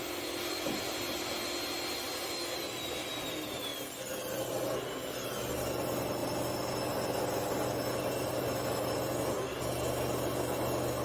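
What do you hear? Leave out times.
Table saw ripping a long wooden board: a few wooden knocks.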